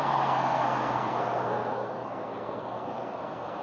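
A road vehicle passing close by: a loud rush of tyre and engine noise with a low hum, loudest in the first two seconds and then easing off a little.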